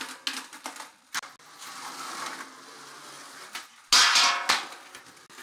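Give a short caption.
Skateboarding: wooden boards popping and slapping down hard on landings, wheels rolling on concrete, and boards scraping along metal handrails. There are many sharp cracks and longer stretches of rolling and scraping noise.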